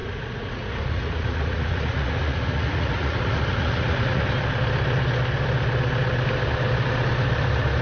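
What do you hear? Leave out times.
Boat engine running steadily, with a rush of wind and water over it.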